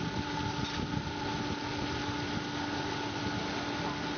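Small electric blower running steadily with a constant hum, blowing air onto the coals of a charcoal cooking stove.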